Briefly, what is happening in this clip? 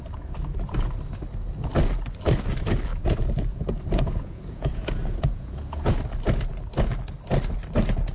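Electric scooter, camera mounted on its handlebars, being taken down concrete steps.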